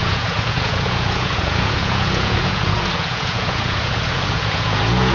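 Trials motorcycle engine running steadily, revved once near the end with a short rise in pitch, over the steady rush of a stream.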